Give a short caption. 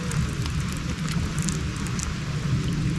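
Light rain falling on the creek's surface, heard as a steady hiss with scattered, irregular drop ticks over a steady low rumble.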